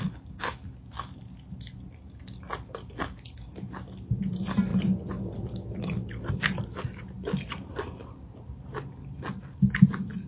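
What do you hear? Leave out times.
Close-miked mouth sounds of a person eating oat fufu with bitterleaf soup by hand: chewing, wet lip smacks and sticky clicks throughout, with a few short low hums.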